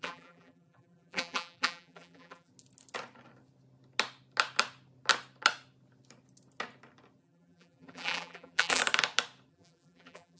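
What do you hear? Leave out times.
Silicone pop-it bubbles pressed one at a time with fingertips, giving sharp single pops at irregular intervals.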